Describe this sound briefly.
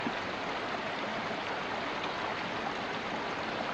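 Small forest spring trickling and splashing down over rocks in a steady, unbroken flow.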